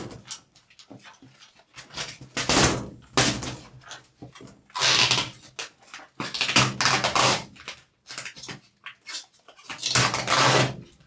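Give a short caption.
Plastic sheeting and protective film being pulled and peeled off acrylic panels: rustling, crinkling and tearing in irregular bursts.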